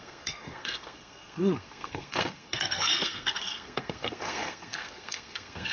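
Forks clinking and scraping against a metal pan and tableware while two people eat, in a scatter of short sharp clinks. A brief hummed "mm" of one voice, rising then falling, about one and a half seconds in.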